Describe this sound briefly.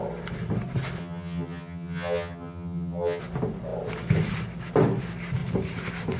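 Hands pressing and stretching a sheet of heated EVA foam over a round modeler on paper.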